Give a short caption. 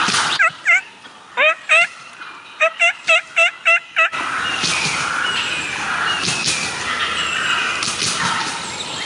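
Wild turkey gobbling.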